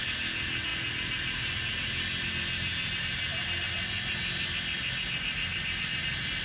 National Chi Nan University, Puli Township - In the woods
Cicadas cry, Bird sounds, Traffic Sound, In the woods, Frogs chirping
Zoom H2n MS+XY